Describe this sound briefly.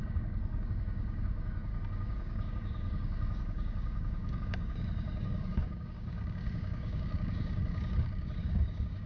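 CFMoto Terralander 800 ATV engine running under way on sand, steady for most of the time.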